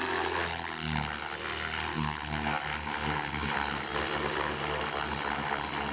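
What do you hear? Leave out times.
Align T-Rex 600E electric RC helicopter in flight: rapid beating of the main rotor blades over a steady high whine from the motor and gears.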